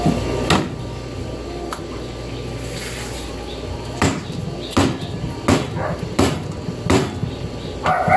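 Five sharp knocks, evenly spaced about three-quarters of a second apart, like a utensil striking a hard surface. A short voice-like call follows near the end.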